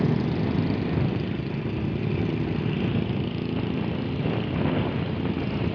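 Small motorcycle engine running steadily while riding along a road, with road and wind noise mixed in.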